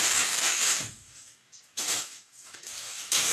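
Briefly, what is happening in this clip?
A person's long breathy huffs and sniffs of air, about half a dozen, as a cotton bud tickles inside a nostril; no sneeze comes.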